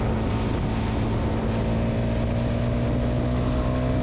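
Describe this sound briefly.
Small two-wheeler engine running at road speed under heavy wind noise on the microphone.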